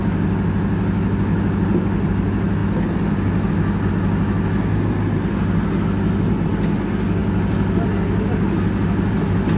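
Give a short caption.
JCB backhoe loader's diesel engine running steadily under load while the machine works to push over a tree, with a few short sharp knocks.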